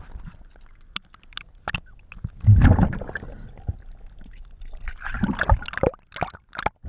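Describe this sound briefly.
A diver breathing underwater through a regulator.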